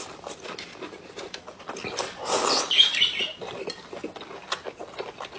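Close-miked mouth sounds of chewing octopus tentacle: a steady run of wet smacks and clicks, with a louder squelching burst about two seconds in.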